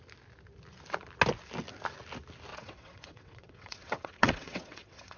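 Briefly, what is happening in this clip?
Rustling and crinkling of dry leaves and gear being handled on the ground, with a few sharp knocks.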